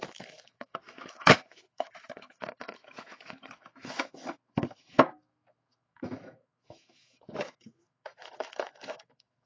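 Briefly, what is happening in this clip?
Plastic shrink-wrap being torn and peeled off a sealed trading card box, crinkling and crackling in irregular bursts, with scrapes and clicks as the box and the card tin inside are opened.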